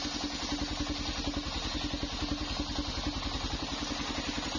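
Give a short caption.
Stationary engine running steadily to drive a belt-driven circular sawmill, with a fast even pulse and a steady hum, as old coconut timber is fed through the saw blade.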